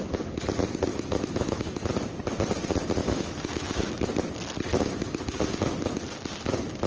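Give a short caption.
Fireworks going off overhead at close range, in a dense, nearly unbroken barrage of pops, bangs and crackles.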